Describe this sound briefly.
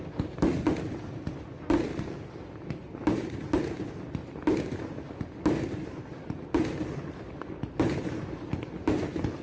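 Aerial fireworks launching and bursting in a steady barrage.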